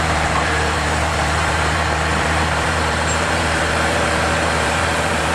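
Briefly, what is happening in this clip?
Heavy-equipment diesel engine running steadily.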